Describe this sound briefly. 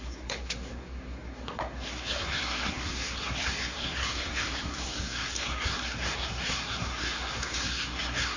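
A spoon stirring a thick cream sauce in a stainless steel skillet, scraping steadily around the pan.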